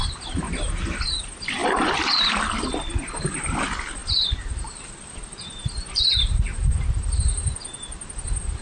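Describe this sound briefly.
Small birds calling with short, repeated chirps that fall in pitch.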